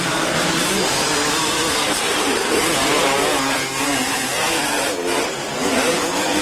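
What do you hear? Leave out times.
Several motocross dirt bikes racing, their two-stroke engines revving up and down with the throttle as they pass and jump, one rider on a Kawasaki KX250.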